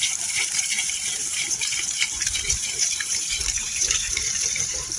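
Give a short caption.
Borewell water, lifted by compressed air, gushing out of a hose in a broken spray, heard as a steady hiss.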